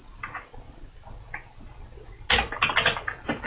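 Typing on a computer keyboard: a few faint keystrokes, then a quick run of louder keystrokes about two seconds in.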